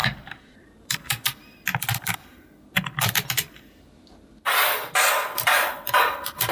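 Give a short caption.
Small magnetic balls clicking and snapping together: sharp single clicks and quick clattering runs, broken by a couple of brief pauses.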